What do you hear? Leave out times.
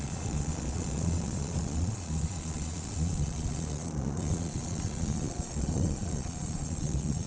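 Wind buffeting the microphone of a camera on a moving bicycle, a gusting low rumble mixed with tyre noise on the road.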